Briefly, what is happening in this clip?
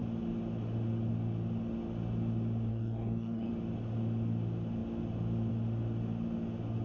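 Cabin drone of the Cessna 310's twin piston engines and propellers in flight, steady.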